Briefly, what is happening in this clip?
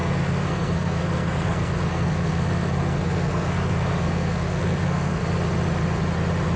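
Wood-Mizer LT15 portable sawmill's engine idling steadily, with no change in speed.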